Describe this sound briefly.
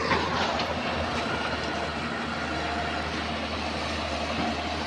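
Hyundai crawler excavator working: the diesel engine runs steadily, a hydraulic whine comes and goes, and the bucket and rocks clank and scrape.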